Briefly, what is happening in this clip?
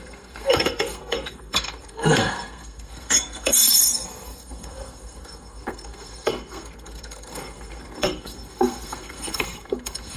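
Metal tool clinking, knocking and scraping against an ATV's CVT clutch as a cam-type belt tool is wedged in to spread the clutch sheaves and free the drive belt. Scattered irregular clicks and knocks.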